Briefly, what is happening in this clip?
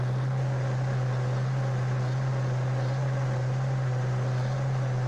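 Countertop blender motor running at one steady speed, blending quinoa and chia seed batter.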